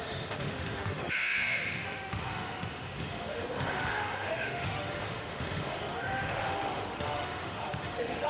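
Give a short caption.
Indistinct voices and calls of basketball players echoing in a large gymnasium, with a basketball bouncing on the hardwood court now and then.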